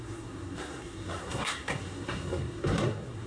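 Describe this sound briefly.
1967 VW Beetle body shell coming down off its jack stands and settling onto the floor pan: a series of metal clunks and knocks.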